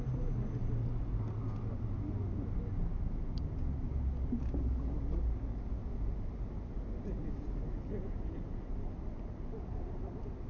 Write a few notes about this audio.
Young people are sitting on benches in a park in Yakutsk, the capital of the Sakha republic. The benches are around the Taloye lake, where there are lot of mosquitoes in the evening. The evening is hot and full of smoke. The young people are laughing, playing the guitar and talking. Talks by other visitors of the park can also be heard. These people may sound so careless if you take into account the current war situation. However, many young people over there seem to be anti-militaritstic, having to somehow live far away from Moscow and still be engaged in the political proceses.